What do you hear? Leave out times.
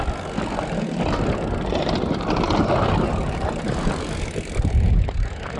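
Mountain bike rattling and scuffing over a rough, rocky dirt road, with wind buffeting the microphone and occasional knocks.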